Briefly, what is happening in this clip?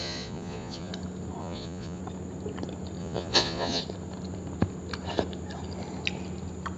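A person eating soupy instant noodles close to a lapel microphone: soft slurps as forkfuls are drawn in, and chewing. There are several sharp clicks.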